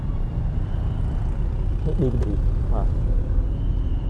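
Steady low rumble of running motor vehicles, with a brief faint voice about two seconds in.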